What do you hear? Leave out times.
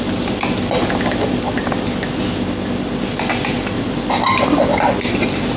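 Metal forks clinking and scraping against a bowl as noodles are twirled and lifted: a handful of scattered light clinks.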